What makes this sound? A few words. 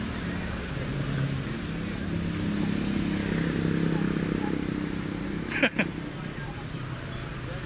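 bus engine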